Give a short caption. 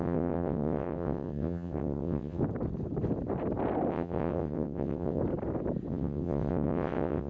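Wind buffeting the microphone: a steady, low rumbling noise with gusts rising and falling.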